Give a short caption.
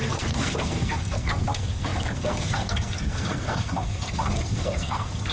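Water lapping and splashing against the hull of a boat riding at anchor in a river current, over a steady low rumble.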